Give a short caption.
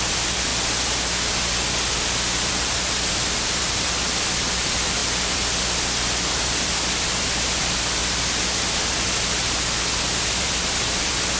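Steady hiss of static on the audio line, with a faint low hum under it. It does not change, and no voice comes through.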